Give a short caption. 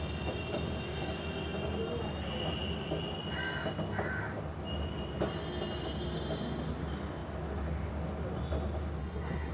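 Lit gas-stove burner running with a steady low rumble and hiss.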